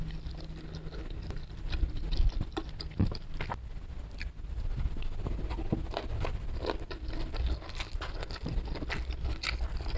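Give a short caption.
Close-miked eating by hand: chewing, with an irregular run of soft clicks and crackles from fingers working rice and side dishes.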